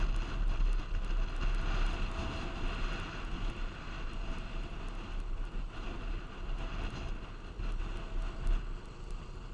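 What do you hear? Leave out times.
Motorcycle riding at road speed: the engine runs steadily under a constant rush of wind noise and low rumble on the microphone.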